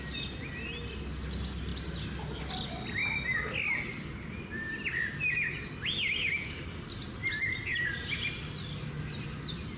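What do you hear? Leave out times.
Birds chirping and calling, with many short, varied calls one after another over a faint low hum.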